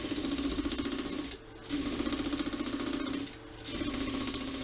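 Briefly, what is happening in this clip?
Wood lathe spinning a turned wooden ring while it is sanded by hand.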